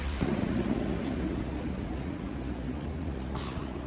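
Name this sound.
road traffic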